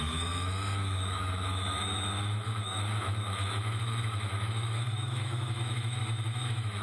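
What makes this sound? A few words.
quadcopter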